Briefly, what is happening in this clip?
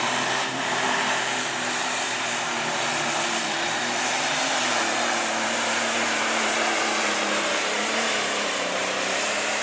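Turbocharged diesel engine of a light pro stock pulling tractor running flat out under load as it drags the weight sled, with a high turbo whistle over the engine note.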